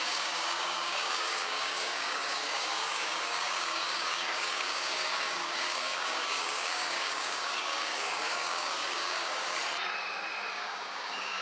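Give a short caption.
Formula 4 single-seater race cars' engines running hard at the trackside, several engine notes rising and falling as the cars accelerate, shift and pass.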